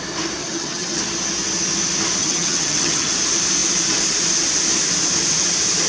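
Steam hissing steadily from a Pt47 2-8-2 steam locomotive, growing slowly louder.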